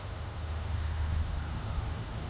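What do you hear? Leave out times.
Kitchen knife slicing through eggplant and knocking on a wooden cutting board.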